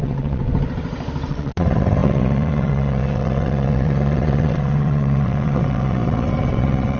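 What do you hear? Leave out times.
An engine running steadily at a constant speed.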